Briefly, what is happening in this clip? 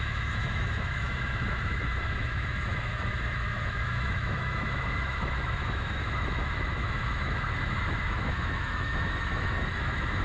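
Motorcycle engine running under way, with a steady rush of noise over it.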